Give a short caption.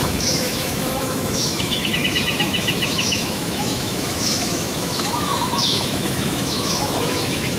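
Outdoor insect and bird chirping.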